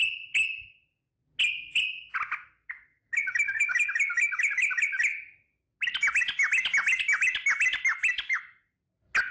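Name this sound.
bulbul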